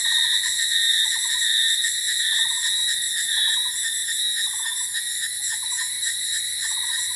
In the woods, Bird sounds, Cicada sounds
Zoom H2n MS+XY